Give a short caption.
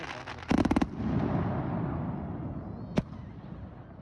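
Aerial fireworks bursting: a crackling hiss.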